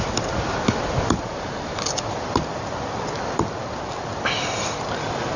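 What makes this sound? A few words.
knife on wood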